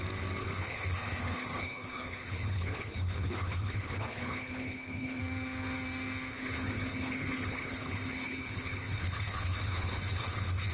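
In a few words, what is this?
quad bike engine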